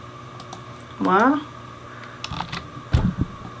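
A few light computer keyboard and mouse clicks while working at a computer, with a brief wordless voice sound about a second in and a soft low thump about three seconds in.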